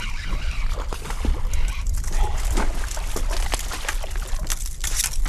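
Water sloshing and trickling beside a small boat's hull over a steady low rumble, with scattered knocks of handling. Near the end comes a splash as a small striped bass is tossed back into the water.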